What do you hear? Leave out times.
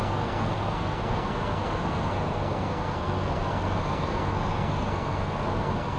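Jeep engine running steadily with tyre and wind noise, heard from the hood as the vehicle drives up a mountain road.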